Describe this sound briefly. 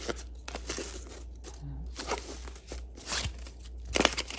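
Paper and ribbon rustling and crinkling as a Chanel gift box is unwrapped and opened by hand.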